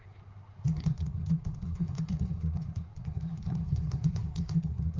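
Typing on a computer keyboard: a quick, continuous run of keystrokes that starts about a second in.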